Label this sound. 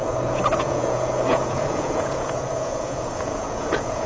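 vehicle horn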